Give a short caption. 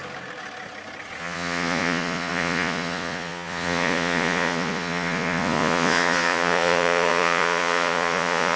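Nissan Patrol Y60's 4.2-litre diesel engine revving hard under load off-road, its pitch rising and falling again and again as the throttle is worked, with tyres churning through mud and water.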